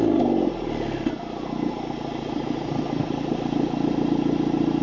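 Honda Civic Type R FK8's 2.0-litre turbocharged four-cylinder through a Milltek non-resonated race cat-back exhaust, dropping back from a rev in the first second, then idling with a steady note that grows a little louder near the end.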